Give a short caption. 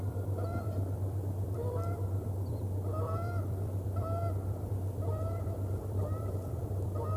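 Geese honking in flight: a rapid run of short honks that grows louder.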